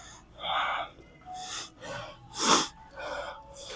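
A man breathing hard and gasping, out of breath after a strenuous drop set: about six short noisy breaths, the loudest a little past the middle.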